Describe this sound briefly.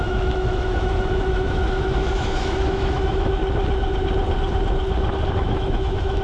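Ariel Rider Grizzly e-bike's hub motor whining under power.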